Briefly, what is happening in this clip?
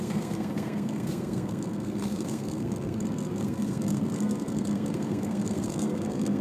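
A car driving: steady engine and road noise, with a few short knocks and rattles.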